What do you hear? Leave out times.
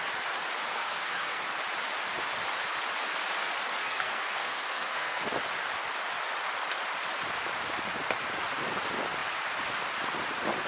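Shallow river water flowing over a submerged concrete causeway and spilling off its edge in small cascades.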